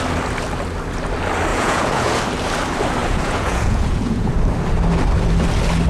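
Water rushing along the hull of a sailing yacht under way, swelling and fading every second or so, with wind on the microphone. Under it runs the low steady hum of the boat's diesel engine ticking over to charge the batteries.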